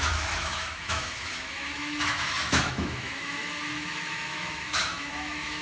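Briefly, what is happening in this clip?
Small combat robots' electric drive motors whining in short spurts as the robots shove each other around a plywood arena, with several sharp knocks and bangs from the robots hitting each other and the arena.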